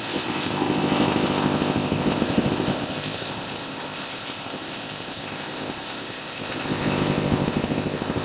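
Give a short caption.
Sawmill saw running steadily while small mahogany logs are fed through it.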